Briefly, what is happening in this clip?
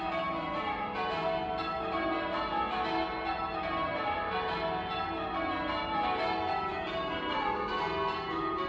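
Church tower bells change ringing: a full ring of bells struck one after another in continuous rows, each row stepping down in pitch, with the tones overlapping and ringing on.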